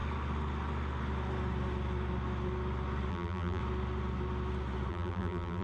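New Holland self-propelled forage harvester chopping maize alongside a Case 2294 tractor towing the silage trailer: both engines running steadily under load, a continuous even drone with a steady hum that does not change.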